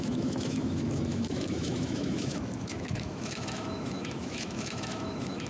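A small motor running steadily, with light clicking and rattling throughout.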